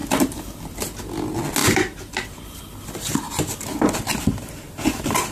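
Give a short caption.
Cardboard toy box being handled and opened.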